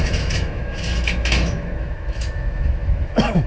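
Wind rumbling on the microphone of a helmet-mounted camera, with a few short clicks and rustles of handling and gear, and a brief falling squeak about three seconds in.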